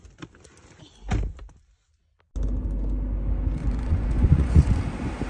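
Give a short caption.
Getting into a car: small clicks and rustles.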